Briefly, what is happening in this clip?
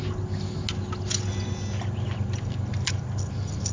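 Steady low motor hum from the boat.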